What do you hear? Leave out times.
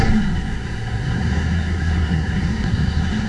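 Tow truck engine idling steadily.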